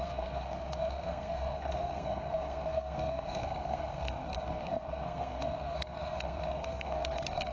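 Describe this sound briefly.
Bicycle rolling along a grassy dirt trail: a steady rumble of tyres and wind noise, with frequent small clicks and rattles.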